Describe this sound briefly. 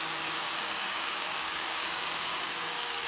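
Angle grinder with a wire-brush wheel running steadily against a steel leaf spring.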